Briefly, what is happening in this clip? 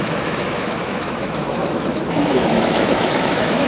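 HO-scale model train running on the layout track: a steady rolling hum and rush mixed with shop room noise.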